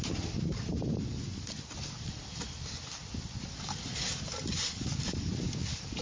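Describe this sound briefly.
Hands gripping and thumb-pushing on a plastic bottle's neck, a low irregular rubbing and handling noise with a few sharp clicks, as the soldering-iron weld along the cracked neck is put under force.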